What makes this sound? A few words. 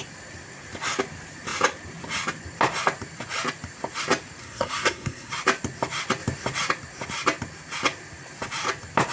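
tapping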